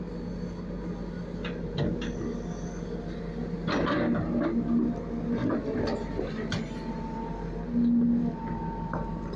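Case backhoe loader at work: its diesel engine runs steadily and swells a few times under load, while the bucket scrapes and knocks against stones and soil. The loudest clatter of rock comes about three and a half seconds in.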